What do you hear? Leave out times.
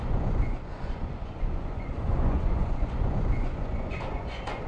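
BMW G310 GS single-cylinder motorcycle engine running as the bike rolls slowly at low speed, a steady low rumble.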